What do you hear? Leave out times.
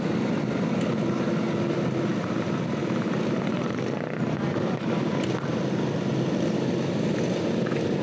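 A pack of racing lawn mowers' small engines running together at a steady level.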